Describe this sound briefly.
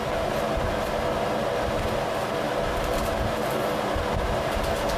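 A steady mechanical whir from a running appliance, with a few small crisp clicks of a knife cutting an onion held in the hand.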